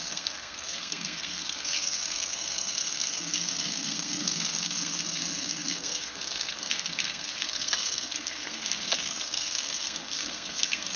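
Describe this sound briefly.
Kitchen tap running steadily into a sink.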